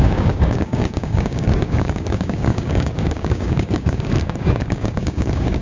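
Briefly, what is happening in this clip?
A fireworks display at full barrage: many aerial shells bursting in quick succession, a continuous run of bangs and crackle over deep booms.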